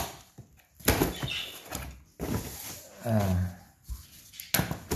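Cardboard shipping box being opened by hand: packing tape torn and cardboard flaps pulled and scraped open in a series of short rasps. A brief low tone sounds about three seconds in.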